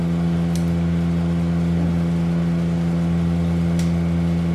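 Steady low electrical hum from a room appliance, with a few short clicks about halfway through and near the end.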